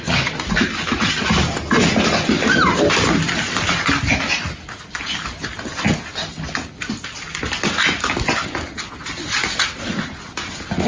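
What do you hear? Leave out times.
Papillon puppies play-fighting on a hard floor: quiet scuffling and scattered claw clicks.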